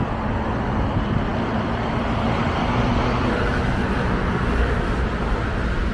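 City road traffic: a steady rumble of car engines and tyres, with one vehicle passing closer in the middle.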